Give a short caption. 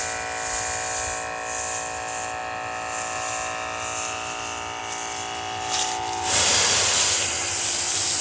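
Pesticide spray gun on a hose hissing as it sprays the tomato plants, over the steady hum of the sprayer's pump motor.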